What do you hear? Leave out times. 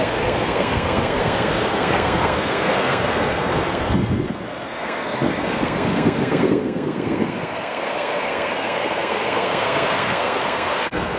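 Small Caribbean surf breaking and washing up a sandy beach, a steady rush that swells and eases as waves come in. Wind buffets the microphone with low rumbles now and then.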